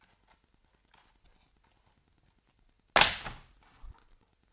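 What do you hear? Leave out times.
Plastic retaining clips of a Lenovo IdeaPad Y700 laptop's bottom cover snapping loose as the cover is pried off. A few faint clicks come first.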